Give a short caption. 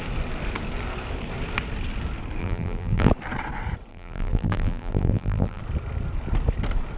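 Mountain bike riding fast down a dirt trail: a steady rumble of tyres on the ground and wind on the microphone.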